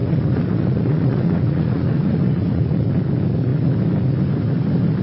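Steady low rumble with no separate bangs, standing for the atomic bomb's blast on an old film soundtrack.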